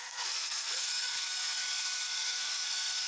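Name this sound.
drill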